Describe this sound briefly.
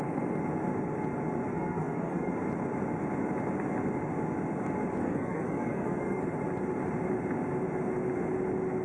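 Boeing 777-200's jet engines heard from inside the cabin over the wing, running steadily at low taxi thrust. A constant whine sits over a dense rushing hum.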